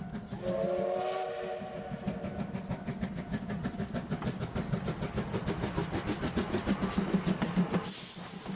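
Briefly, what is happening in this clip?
Double-headed steam locomotives, C11 and C12 tank engines, passing close with their coaches.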